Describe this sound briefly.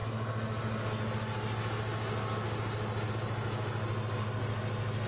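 EMD SD40-2 diesel freight locomotives working a long freight train around a curve: a steady engine drone under thin wheel squeal.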